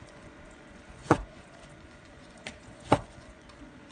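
Chinese cleaver slicing boiled cured pork on a wooden chopping board: three sharp chops of the blade knocking through to the board, spaced a second and a half to two seconds apart.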